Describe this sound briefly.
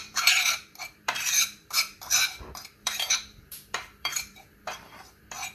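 A metal fork stirring dry seasoning powder on a ceramic plate.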